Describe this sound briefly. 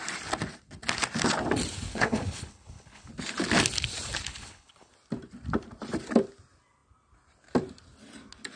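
Handling noise of a Miniplus beehive being opened: a wooden cover board lifted off and wooden frames pried loose and scraped against the hive body. The noise comes as irregular rustles, scrapes and sharp knocks.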